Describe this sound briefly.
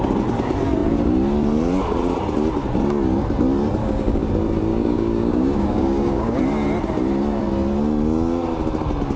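KTM two-stroke dirt bike engines, heard close from the rider's own bike, revving up and down on a slow rocky trail ride.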